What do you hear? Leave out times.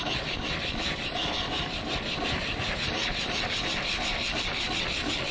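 Steel chisel bevel scraping back and forth on a wet 1200-grit diamond sharpening plate, a steady rhythmic rubbing: the final, finest honing stage, worked until a fine burr forms.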